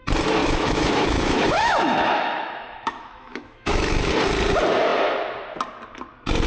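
Impact wrench hammering in three bursts of about two seconds each, a rapid rattle of blows while loosening fasteners during the teardown of a final drive's planetary gear set.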